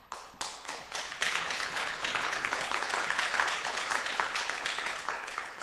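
Audience applauding: a few scattered claps at first, quickly building into steady applause, which begins to thin out near the end.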